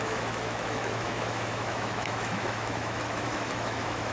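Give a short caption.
A fast, swollen, muddy river rushing over stones: a steady, even noise of running water. A few sharp clicks stand out over it.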